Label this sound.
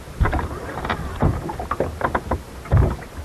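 water lapping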